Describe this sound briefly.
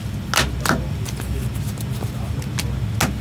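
Rigid plastic card holders (top loaders) clicking and tapping against each other and the table as the cards are handled.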